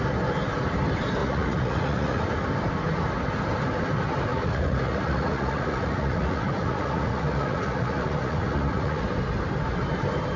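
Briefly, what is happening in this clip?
2004 Ford Everest automatic's turbo-intercooled diesel engine pulling steadily at highway cruise, heard from inside the cabin along with road noise.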